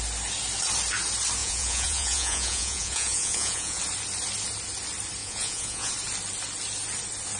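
Palak paneer sizzling at a simmer in a nonstick pan, with a spoon stirring it and a few light clicks against the pan. A low rumble stops about three seconds in.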